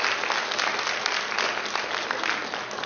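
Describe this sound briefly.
Audience applauding.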